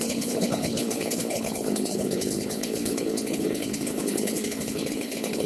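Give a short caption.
Chainsaw engine running steadily at an even speed, with a few brief dips.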